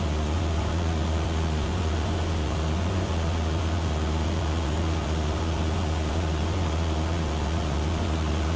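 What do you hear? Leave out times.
Single-engine light aircraft's piston engine and propeller running steadily in cruise, heard from inside the cabin: a strong, constant low hum with a few steady higher tones over an even rush of air.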